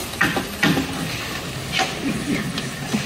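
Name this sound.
clicks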